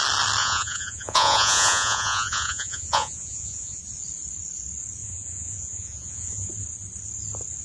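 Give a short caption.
Kingfisher nestlings giving rasping begging calls at feeding.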